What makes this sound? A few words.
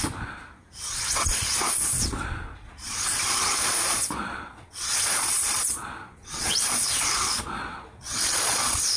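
blowing through straw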